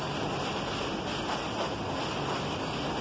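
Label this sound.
subway train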